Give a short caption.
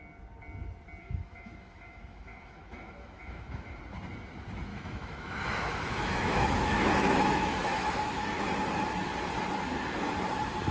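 Eight-car JR West 225 and 223 series electric rapid train passing through at speed.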